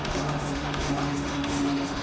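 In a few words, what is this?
stationary engine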